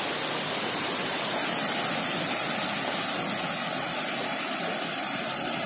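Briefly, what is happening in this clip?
Small waterfall pouring over a stone weir into a pool: a loud, steady rush of falling water.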